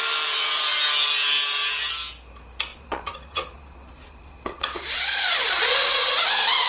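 Angle grinder cutting through steel with a cut-off disc for about two and a half seconds, then stopping. A few sharp clicks and knocks follow, then a power tool's whine comes back, rising and falling in pitch as it works.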